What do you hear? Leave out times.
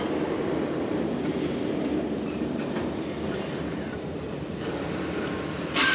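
Park train passing below, a steady rumble with clattering wheel clicks.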